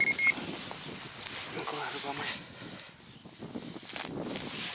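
Handheld metal-detector pinpointer beeping rapidly, a quick run of short high beeps at the start and again briefly near the end, as it is probed through freshly dug soil. The beeping signals a metal target close by in the hole.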